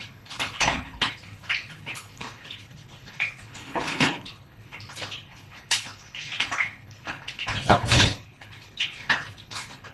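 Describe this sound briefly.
Irregular clatter of plates, pans and cutlery being handled.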